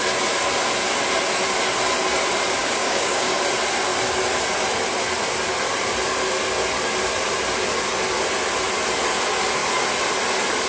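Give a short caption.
Handheld hair dryer blowing steadily while drying wet hair: an even rush of air with a faint steady motor whine.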